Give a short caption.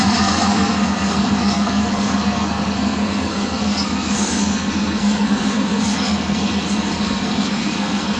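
CPKC freight train rolling past: a steady low hum and a dense rumble of rolling cars that slowly fade.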